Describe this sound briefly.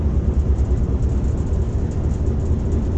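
Hitachi HBU-20 diesel-electric locomotive running, heard from inside its cab as a steady low rumble.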